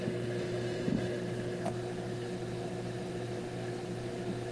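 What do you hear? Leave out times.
Steady mechanical hum made of several fixed tones.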